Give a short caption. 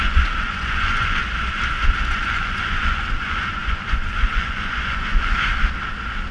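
Riding noise of a mountain bike descending a dirt road: wind buffeting the microphone in gusty rumbles, over a steady high hiss from the moving bike.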